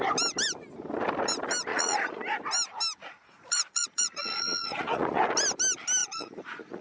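Rubber squeaky dog toy squeezed over and over, in quick runs of two to four high squeaks with short pauses between the runs.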